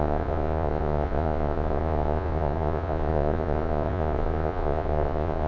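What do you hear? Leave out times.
Cessna 172 floatplane's piston engine and propeller droning steadily in flight, heard inside the cabin.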